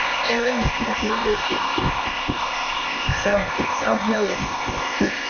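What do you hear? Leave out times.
Electric heat gun running, a steady blowing hiss with a fixed whine, while a felt-edged squeegee is worked over vinyl decal film, adding many short squeaks that bend up and down in pitch.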